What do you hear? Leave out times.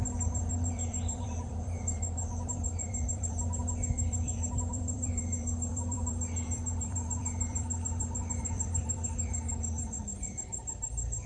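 Insects calling.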